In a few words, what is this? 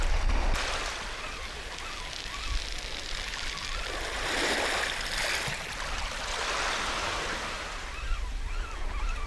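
waves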